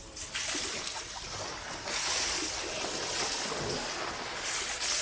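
Water sloshing and splashing as a bathing elephant moves in its pool, with wind on the microphone. It swells a little about one and a half seconds in and again near the end.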